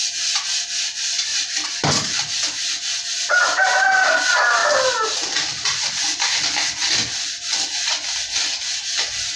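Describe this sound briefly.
A brass pot scrubbed by hand with a cleaning paste: a steady, rhythmic rasping rub of hand on metal, broken by three sudden knocks.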